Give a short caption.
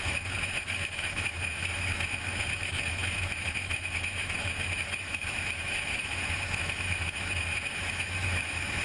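Steady wind and tyre noise of a car cruising at highway speed, picked up by a GoPro mounted at the car's hood: an unbroken rushing noise with a low hum beneath it.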